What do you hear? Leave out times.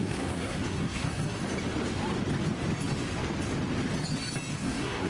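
A train's cars rolling past at speed: steel wheels clattering over the rail joints in a steady rush, with short high-pitched wheel squeals now and then.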